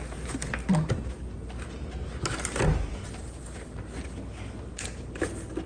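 Kitchen utensils and cookware being handled: a few scattered knocks and clicks, the loudest a dull thud about two and a half seconds in.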